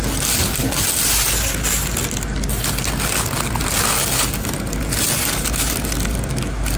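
Plastic mesh bags of small potatoes rustling and crinkling as they are handled, over a steady low rumble.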